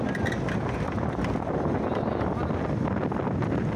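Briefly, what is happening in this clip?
Wind rushing over the microphone of a phone filming from a moving car, over steady road noise.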